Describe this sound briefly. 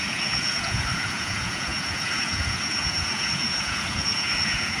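Steady rush of river water spilling over a low dam and down rapids.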